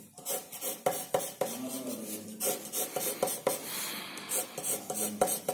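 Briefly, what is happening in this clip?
Graphite pencil scratching on drawing paper in rapid, repeated back-and-forth strokes: shading and hatching.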